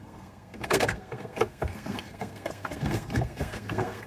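A car door and the car's body being handled: a run of irregular knocks and clicks begins about a second in, over a low steady hum.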